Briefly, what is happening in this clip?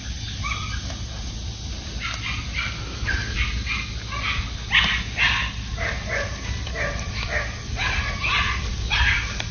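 Young standard poodle puppies yipping and whimpering in short, high calls, on and off.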